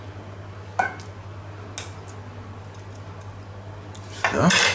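Fork clicking against a stainless steel bowl and china plate while potato dumplings are served: a sharp click about a second in, another a second later, then a louder, longer scraping, squishing noise near the end.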